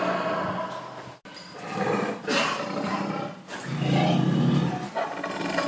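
Low, harsh animal calls from a struggle between cheetahs and the antelope they are pulling down, loudest about three and a half to four and a half seconds in. The sound cuts out abruptly for a moment just under one and a half seconds in, then resumes.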